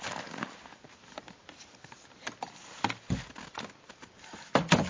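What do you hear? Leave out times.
Footsteps in snow and gear being handled and loaded into a plastic sled: scattered knocks and clatters.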